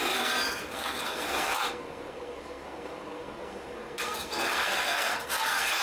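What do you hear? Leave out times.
Hand work setting wall tile around a shower niche.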